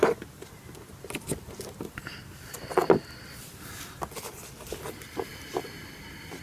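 A plastic Battery Tender 800 charger and its cord being handled and set down on a wooden board: a run of small clicks and knocks with cord rustle, the loudest knock about three seconds in.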